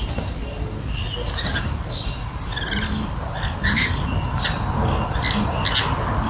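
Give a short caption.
Birds calling in many short chirps and squawks.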